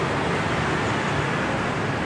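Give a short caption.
Road traffic on a busy multi-lane city street.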